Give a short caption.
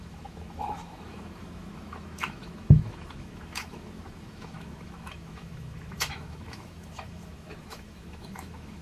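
A person eating close to the microphone: chewing, with many short mouth clicks and smacks scattered through.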